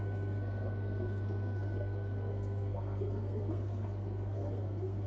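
Aquarium filter running: water steadily trickling and splashing over a constant low pump hum.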